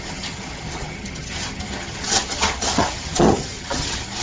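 Large cardboard box being opened by hand: packing tape slit with a knife and the top flaps pulled back. A few short, sharp scraping strokes come in the second half, the loudest a heavier thump about three and a half seconds in.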